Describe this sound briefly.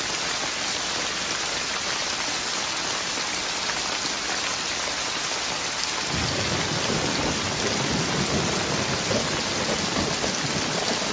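Steady heavy rain hiss.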